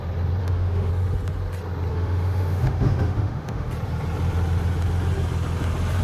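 Opel Frontera 4x4's engine running at low revs as the SUV drives down into and through a shallow water crossing, with water splashing around the tyres. The engine note rises near the end.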